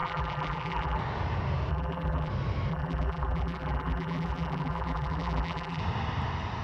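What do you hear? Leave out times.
Boeing 737-800's CFM56-7B jet engines on a landing rollout.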